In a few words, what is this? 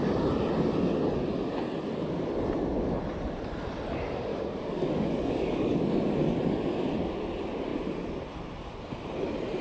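ocean surf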